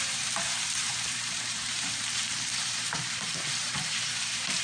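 Diced eggplant, sweet peppers and onion sizzling in olive oil in a nonstick frying pan, stirred with a plastic spoon that knocks against the pan a few times.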